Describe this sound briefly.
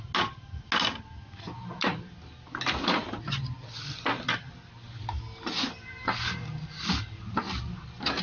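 Hand sanding of wood: quick back-and-forth scraping strokes in long runs broken by short pauses.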